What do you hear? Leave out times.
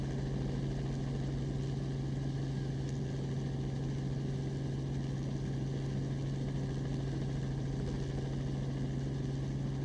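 Steady engine and rotor drone from a helicopter filming from overhead, with a strong low hum that holds level throughout.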